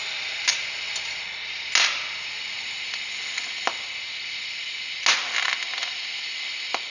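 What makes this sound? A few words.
TIG welder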